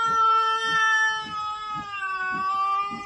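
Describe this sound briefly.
A cat yowling at another cat: two long, drawn-out cries.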